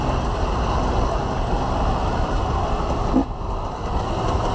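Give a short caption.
Dirt bike engine revving up and down again and again, its pitch rising and falling with the throttle, over a steady low rumble.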